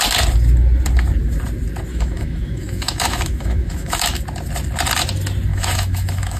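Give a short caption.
Plastic layers of a 3x3x3 Fisher cube clicking and clacking as they are turned by hand, in irregular runs of quick turns broken by short pauses, over a low rumble.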